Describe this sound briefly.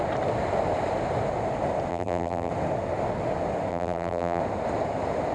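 Nissan Patrol on tractor-tread tyres driving hard through a flooded mud track: its engine works under heavy load while the wheels churn and splash through water and mud.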